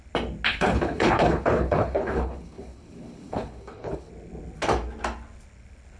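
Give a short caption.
Pool shot.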